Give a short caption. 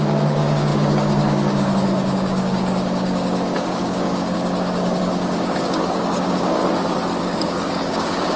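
RAF 2000 gyroplane's engine and pusher propeller running steadily, heard from the cockpit over wind and rotor noise.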